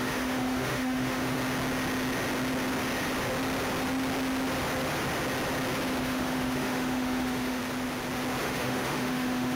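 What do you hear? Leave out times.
Radio-controlled model airplane's engine and propeller, heard close from an onboard camera with heavy wind rush, running at a steady high pitch.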